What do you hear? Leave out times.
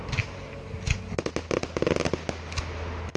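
Fireworks going off in rapid volleys of sharp bangs and crackles.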